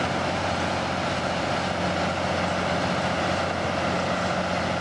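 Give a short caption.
Large wood chipper running with its engine steady and loud.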